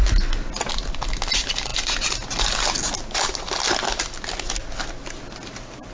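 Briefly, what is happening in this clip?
Foil wrapper of a 2021 Panini Chronicles Baseball card pack being torn open and crinkled by gloved hands.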